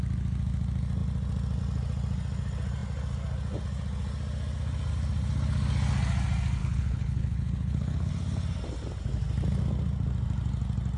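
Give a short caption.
Large touring motorcycle's engine running at low speed through tight, slow turns, with small throttle changes.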